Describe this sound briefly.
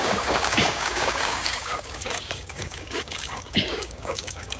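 Shallow creek water rushing over rocks, with a dog splashing through it.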